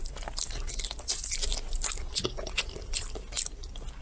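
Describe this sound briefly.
Close-miked eating: chewing and crunching of fried potato cubes and gnawing on a braised pork trotter, with many irregular sharp mouth clicks.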